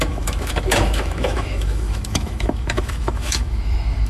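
Light clicks and small knocks of wires and terminal hardware being handled inside an AC condenser's electrical compartment, one louder click about a second in, over a low steady rumble.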